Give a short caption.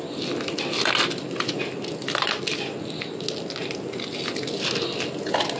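Soaked, mushy Asepso bar soap being squeezed and crushed in lathered hands: irregular wet squishes and crackling of soft soap and foam, with a few louder squelches.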